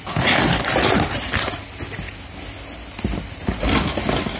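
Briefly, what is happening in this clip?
Packaging being handled and unwrapped: irregular crinkling and rustling with some tearing, coming in louder clusters several times.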